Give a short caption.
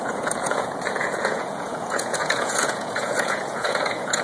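Child's small bicycle with training wheels rolling over gritty asphalt, its tyres and training wheels crunching and rattling with irregular clicks.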